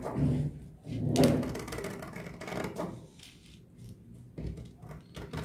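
Scissors cutting through a paper sewing pattern: blades crunching and scraping through the paper, with paper rustling and rubbing on the table, then a run of short sharp snips near the end.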